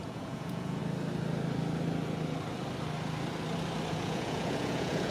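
An engine running steadily, a low even hum that grows louder about half a second in and then holds.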